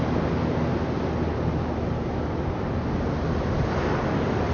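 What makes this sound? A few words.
ocean waves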